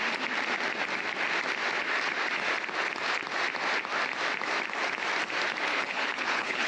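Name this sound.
applause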